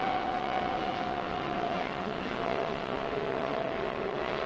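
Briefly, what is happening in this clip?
Airbus CC-150 Polaris (A310) twin-jet on landing approach.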